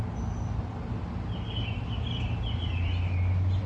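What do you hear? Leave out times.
Songbirds chirping in short repeated phrases, with a few high, thin whistled notes now and then, over a steady low rumble.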